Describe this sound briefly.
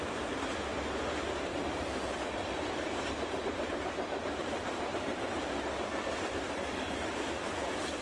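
Freight train's covered hopper cars and boxcars rolling past close by, a loud, steady noise of steel wheels running on the rails with no let-up.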